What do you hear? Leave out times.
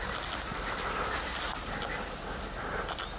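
Wild birds calling: runs of short, quickly falling chirps.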